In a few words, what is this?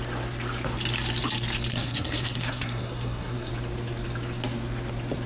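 frying oil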